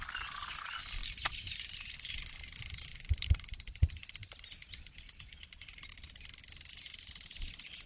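Fishing reel ticking rapidly and steadily while a hooked fish is played, from about a second in until near the end, with a few soft knocks.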